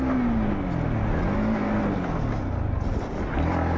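Yamaha MT-15's single-cylinder engine being ridden. Its pitch drops as the throttle comes off at the start, rises and falls again about one and a half seconds in, and climbs again near the end, with a rough rushing noise throughout.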